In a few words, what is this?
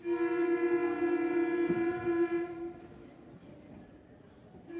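concert band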